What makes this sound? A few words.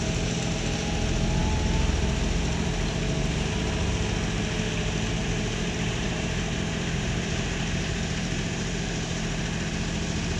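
diesel engine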